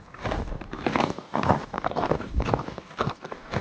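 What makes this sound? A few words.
footsteps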